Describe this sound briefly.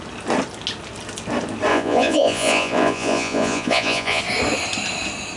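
Silicone spatula stirring partly melted chocolate chips in a glass pie dish: soft scrapes and clicks of chips against the glass.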